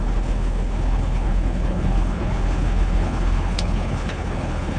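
2014 Corvette Stingray's 6.2-litre V8 rumbling at idle as the car creeps forward at walking pace, a steady low exhaust note. Two short light clicks come about four seconds in.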